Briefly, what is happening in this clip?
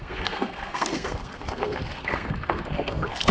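Kayak paddle strokes splashing and water lapping against the kayak's hull as it is paddled along, an irregular run of splashes over a steady wash of water.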